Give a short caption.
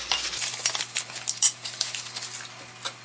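An AR-15 lower receiver handled while its magazine well is wiped out with a cloth: scattered light clicks and knocks of the receiver and small parts, with faint rubbing.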